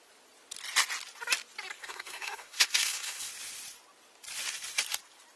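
A large sack crinkling and rustling as it is handled and set down, in two bouts with sharp crackles: a long one of about three seconds, then a shorter one near the end.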